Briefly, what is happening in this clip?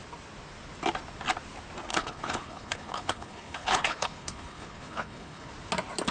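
Gear being handled: a run of short, irregular rasps and clicks.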